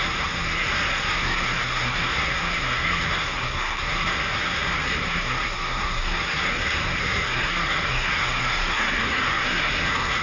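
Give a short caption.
Wind rushing over the microphone and urethane longboard wheels rolling on asphalt at downhill speed.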